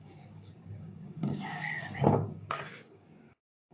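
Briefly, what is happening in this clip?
Scissors cutting cotton cloth: fabric rustling.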